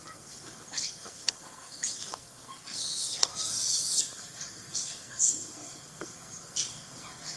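Forest birds chirping: short, high chirps come irregularly every half second to a second, with a longer hissing burst about two and a half seconds in.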